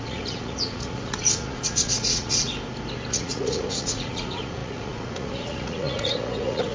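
Young roosters pecking grain from a steel bowl: a quick run of sharp beak taps about a second in, with a few scattered pecks and chirps, and a low drawn-out call from a rooster later on.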